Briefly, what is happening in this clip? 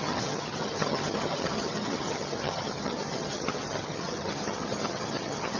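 Water gushing out of a fish-stocking tank's outlet, pouring down a black plastic tarp chute and splashing into a lake in a steady rush as the fish are released.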